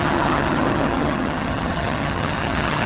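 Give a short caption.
Steady road traffic noise from a queue of cars in a traffic jam, with a low engine hum underneath.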